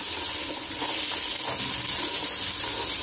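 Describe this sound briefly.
A spatula stirring diced vegetables in a steel pot, scraping repeatedly against the metal, to mix in the salt.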